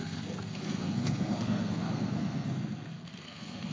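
Pickup truck engine running under load as it strains to drag a felled oak trunk, easing off near the end.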